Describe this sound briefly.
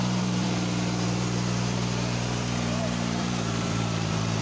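Modified diesel tractor engine running hard and steadily under load, its pitch wavering slowly up and down, with people's voices over it.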